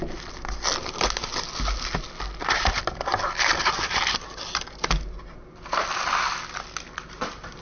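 Foil-wrapped Upper Deck Ice hockey card packs crinkling and rustling as they are pulled out of the opened cardboard box and set down, with small clicks and taps of cardboard handling.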